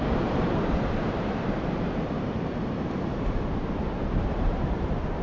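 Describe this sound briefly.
Sea surf washing on the shore.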